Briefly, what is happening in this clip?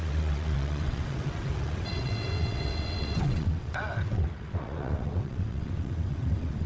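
Twin piston engines of a Cessna 414 droning inside the cabin on the landing approach.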